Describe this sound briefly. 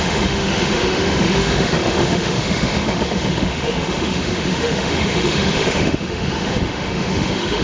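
Loaded covered hopper cars of a freight grain train rolling past, their steel wheels running on the rails in a steady, continuous rolling noise.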